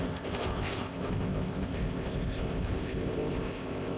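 Truck engine idling with the air conditioning running inside the cab: a steady low rumble and hum.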